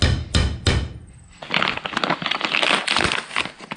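A few sharp knocks of parts being set down on a workbench, then about two seconds of crinkling from plastic packaging being handled, followed by a few small clicks.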